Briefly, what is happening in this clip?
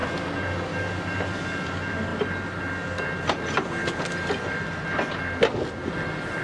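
Tie-handling excavator on a work train running steadily.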